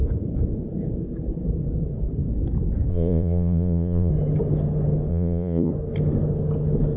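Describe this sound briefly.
Wind rumbling on the microphone.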